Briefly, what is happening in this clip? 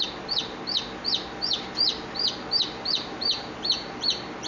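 Newly hatched chick peeping.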